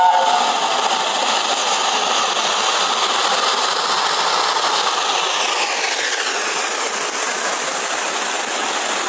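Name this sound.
steam locomotive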